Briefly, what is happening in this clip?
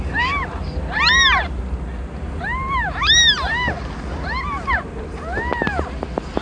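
Newborn kittens mewing.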